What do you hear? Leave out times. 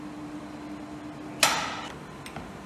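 A steady low hum.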